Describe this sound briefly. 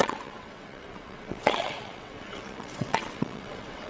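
Tennis ball struck back and forth in a rally on a grass court.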